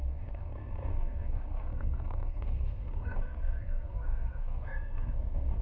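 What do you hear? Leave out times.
4x4 driving slowly on a dirt track, heard from inside the cabin: a steady low engine and tyre rumble, with a high wavering squeak coming and going.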